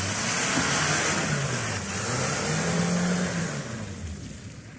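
1998 Toyota Hilux Surf SUV's engine revving hard as it drives through mud, over a loud hiss of wheels churning the mud. The engine note rises about three seconds in, then the sound fades near the end as the vehicle pulls away.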